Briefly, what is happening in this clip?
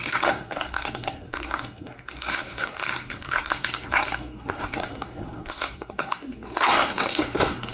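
Foil wrapper of a Pokémon Brilliant Stars booster pack crinkling and tearing as it is worked open by hand.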